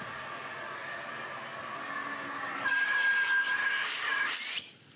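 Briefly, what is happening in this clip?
Truck-mounted carpet-cleaning wand and hose pulling air.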